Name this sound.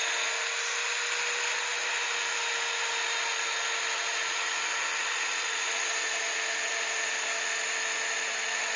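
electric drill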